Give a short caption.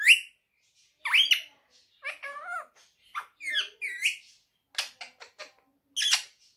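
Indian ringneck parakeet calling: a rapid run of short chirps and whistles that bend up and down in pitch.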